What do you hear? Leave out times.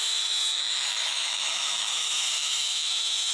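Small electric belt sander (belt file) running steadily with a high whine, its narrow belt grinding the sharp edges off a lathe faceplate to deburr them.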